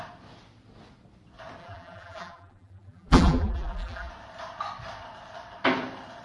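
Two sharp thuds in a room: a loud one about three seconds in and a lighter one near the end, over a faint steady hum.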